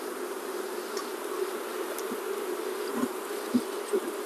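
Swarm of honey bees buzzing in a steady hum around an open wooden hive. About three seconds in, three light knocks come as frames are handled in the box.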